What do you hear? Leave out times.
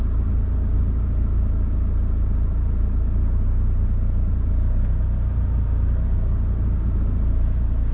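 Car being driven, heard from inside: a steady low rumble of engine and tyres, with a few brief rushes of hissing noise now and then.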